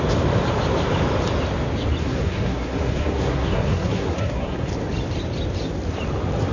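Steady rushing of surf and wind, with small birds chirping faintly now and then through the middle.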